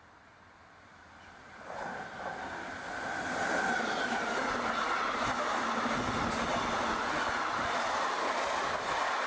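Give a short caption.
Intermodal freight train of trailer-carrying wagons approaching and passing close by on the rails.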